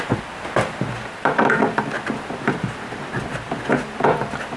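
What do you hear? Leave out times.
Irregular clicks, taps and light rattles of a screwdriver and wiring being handled inside a CNC machine's electrical control cabinet.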